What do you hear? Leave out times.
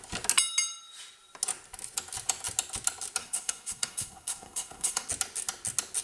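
Hand ratchet clicking rapidly as the 13 mm jackshaft retainer bolt is backed out.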